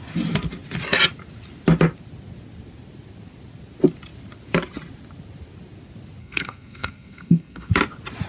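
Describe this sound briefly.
A plastic CD jewel case being handled and opened: scattered sharp clicks and taps of hard plastic, with two short scraping rustles.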